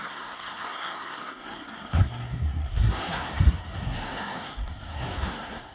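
The contents of a woven plastic sack being tipped and poured into a plastic bucket. From about two seconds in there is rustling with low bumps and thumps as the sack is handled.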